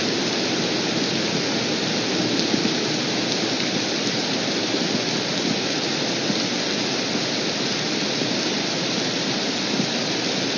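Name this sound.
rain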